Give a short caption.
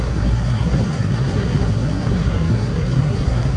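Steady in-flight cabin noise of a Boeing 787-9 airliner on descent: an even, low rush of airflow and engine, with a couple of faint clicks.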